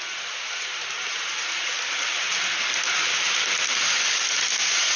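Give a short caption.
Model train running through a layout level crossing: a rushing, hissing run of wheels on track with a faint motor hum, swelling to its loudest as the train passes.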